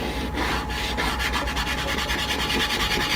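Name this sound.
pastel on paper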